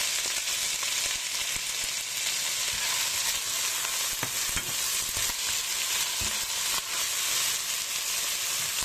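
Chopped onions sizzling steadily in hot olive oil in a cast-iron pot. They are stirred with a silicone spatula, which gives a few soft knocks against the pot.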